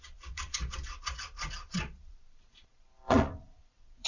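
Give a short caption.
WD-40 aerosol sprayed in short hisses through its straw onto rusted metal parts, with small metallic clicks and knocks between the sprays.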